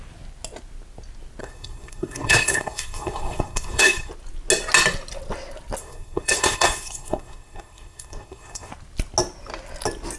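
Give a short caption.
Close-miked eating of kuay jap rice-noodle soup: chewing, with a metal spoon and fork clinking and scraping in the bowl.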